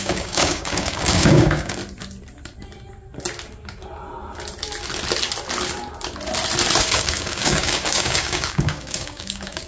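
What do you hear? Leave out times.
Unboxing handling noise: crinkling plastic wrap and rustling cardboard as a boxed spray gun is taken out, with scattered clicks and one sharp knock.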